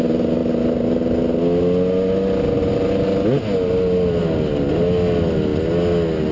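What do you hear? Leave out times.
GasGas enduro dirt bike's engine being ridden hard, its pitch climbing and dropping again and again as the throttle is opened and shut and the gears change.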